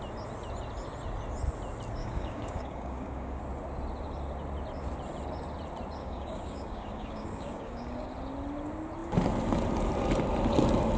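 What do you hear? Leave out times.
ChME3 diesel locomotive's six-cylinder engine running as it approaches, first a low distant rumble.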